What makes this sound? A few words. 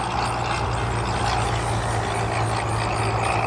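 light aircraft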